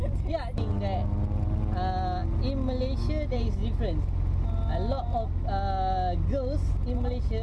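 Steady low engine and road rumble inside a moving van's cabin, under voices talking and laughing.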